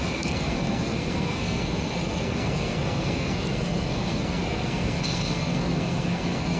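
Steady low drone of indoor background noise, with a hum that holds one pitch throughout.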